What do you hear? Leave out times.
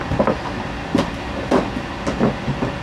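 Plastic-and-cardboard headphone packaging being opened and handled. The clear plastic tray gives scattered clicks and crackles.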